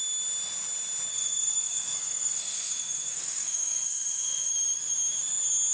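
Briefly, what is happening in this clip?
Car engine idling with a steady high-pitched whine while carburetor cleaner is sprayed in short hisses around the vacuum lines. The spray is a vacuum-leak test.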